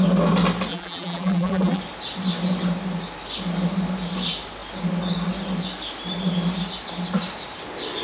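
Skate bearings of a homemade arrow spinner humming faintly in short bursts, about one a second, as a wooden arrow is flicked round on them by hand. Bird chirps in the background.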